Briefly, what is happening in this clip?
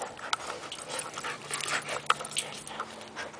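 Two dogs play-fighting, a Rottweiler mix and a long-haired grey dog wrestling and mouthing each other, in a rapid, irregular run of short sharp noises from their jaws and voices.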